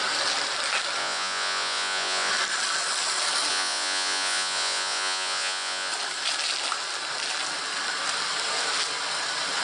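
Steady rushing hiss with the faint rattle of a 00 gauge model train running round its track, and the crinkle of a plastic packet being handled.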